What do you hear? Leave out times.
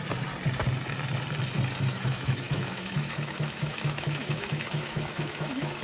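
A thin waterfall falling from a height and splashing onto wet rock: a steady hiss of falling water with scattered small splash ticks.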